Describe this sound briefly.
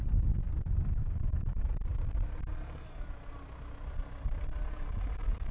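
Ford 6610 tractor's four-cylinder diesel engine working hard through a loud open exhaust, so loud the recording distorts.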